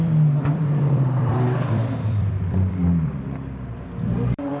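Small hatchback's engine held at high revs as it spins its tyres in a smoky drift, the engine note sagging lower over the first three seconds under a steady hiss. An abrupt cut near the end brings in another car's engine.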